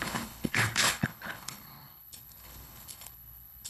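Hands handling felt cut-outs and craft tools on a table: a short rustle, then two sharp clicks close together about a second in, followed by a few faint ticks.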